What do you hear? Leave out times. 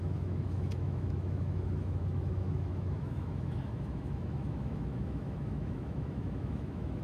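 Steady cabin drone inside an Embraer E190 airliner: a low engine hum under an even rush of air.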